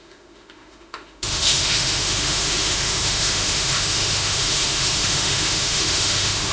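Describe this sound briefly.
Water running steadily in a bathroom.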